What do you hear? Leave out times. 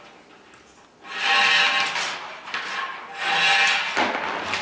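Steel cable being pulled by hand through the drilled holes of steel I-beam railing posts, scraping in long pulls.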